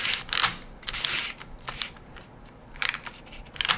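Mamiya 6 rangefinder's film advance lever worked in a few short strokes, its mechanism clicking and rasping as the 120 film's backing paper winds onto the take-up spool.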